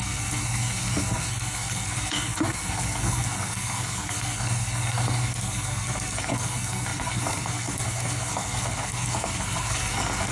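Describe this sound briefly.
Sliced mushrooms sizzling gently in a frying pan, with a few sharp taps and clicks scattered through as utensils and food touch the pan.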